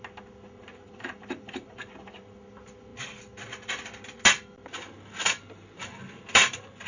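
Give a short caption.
Hands working on the metal-and-wood case of a 16 mm sound projector's amplifier, fitting screws and parts: scattered clicks and metallic clinks.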